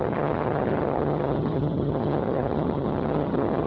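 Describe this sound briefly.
Wind rushing over the microphone of a Garmin Virb Elite action camera on a BMW F800GS ridden at road speed, with the bike's running noise underneath.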